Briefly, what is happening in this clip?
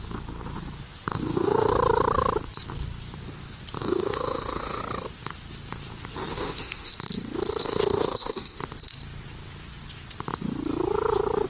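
Domestic cat purring loudly close to the microphone.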